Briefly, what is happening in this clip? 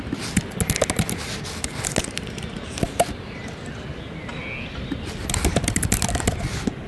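Computer keyboard typing in irregular bursts separated by pauses, with a few much louder single key strikes.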